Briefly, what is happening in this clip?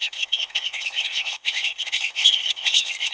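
A flock of American avocets calling.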